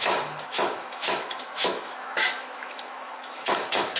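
Chinese cleaver slicing carrot into thin diamond-shaped pieces on an end-grain wooden chopping board, each stroke a crisp knock on the wood. The knocks come about two a second, stop briefly, then four come in quicker succession near the end.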